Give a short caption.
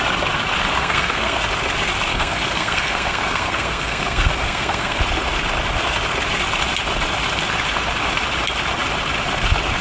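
Steady outdoor rushing noise with low wind bumps on the microphone, and a handful of sharp clicks from a handheld lighter being struck over a wood-burning rocket stove.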